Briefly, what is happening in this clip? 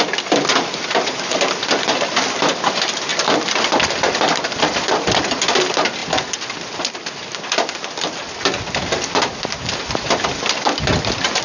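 Hailstones up to 2.5 cm across, with heavy rain, pelting clay roof tiles and a garden lawn: a dense, continuous clatter of sharp ticks over a steady hiss of rain.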